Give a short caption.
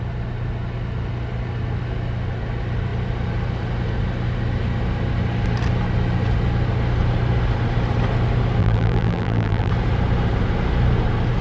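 Diesel engine running steadily.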